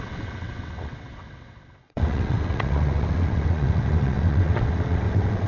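A vehicle engine running with a steady low hum, which cuts in abruptly about one and a half seconds in as the earlier sound fades out.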